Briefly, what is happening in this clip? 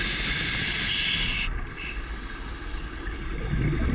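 Diver's scuba regulator breathing underwater.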